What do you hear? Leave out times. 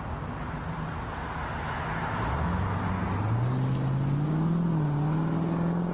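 Sports and muscle cars accelerating past one after another, their engines revving up in rising pitch and dropping back at each gear change, several times over.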